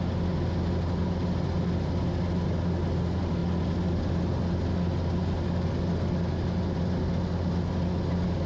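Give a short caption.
Kubota rice combine harvester heard close from the operator's seat, its engine and cutting header running steadily as it harvests rice: a loud, even drone with a deep hum that does not change.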